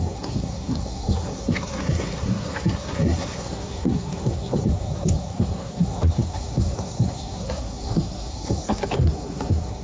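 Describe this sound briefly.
Portable cow milking machine running.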